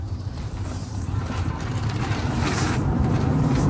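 A low rumbling noise that grows steadily louder.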